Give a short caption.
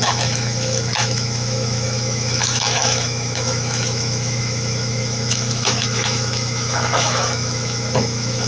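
Hands handling and folding a clear plastic and fabric bag: scattered crinkling rustles and a few sharp clicks over a steady low hum.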